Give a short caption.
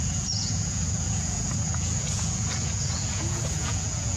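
Insects trilling steadily at a high pitch over a constant low rumble.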